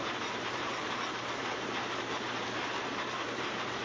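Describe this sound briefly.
Auto body shop machinery running steadily, a rattling rumble over a low hum.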